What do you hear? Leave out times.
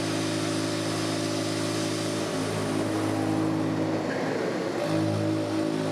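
TOS Kuřim FUT horizontal boring and milling machine running while machining: a steady mechanical hum made of several tones.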